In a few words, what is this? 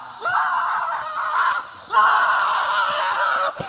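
animal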